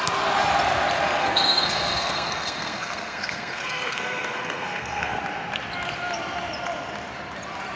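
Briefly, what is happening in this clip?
Basketball dribbled on a hardwood court during live play, repeated ball bounces amid arena voices.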